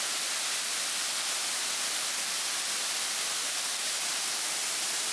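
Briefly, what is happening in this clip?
Water pouring down the stepped stone face of a dam spillway: a loud, steady rushing hiss that does not change.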